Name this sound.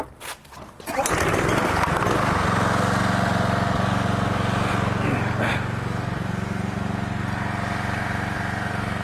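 pressure washer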